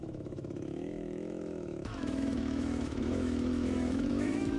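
Enduro dirt bike engine running and revving, its pitch wavering up and down. It gets louder about two seconds in.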